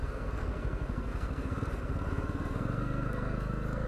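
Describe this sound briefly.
Bajaj Pulsar F250's single-cylinder engine pulling under way, heard from the saddle.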